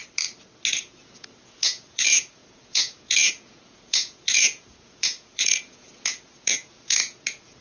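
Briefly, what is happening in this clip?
Balisong (butterfly knife) trainer being flipped.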